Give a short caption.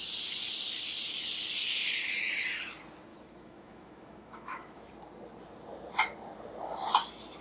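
Cold helium gas hissing loudly out of the open end of a liquid-helium transfer line, the plume that shows liquid helium has come all the way through the line.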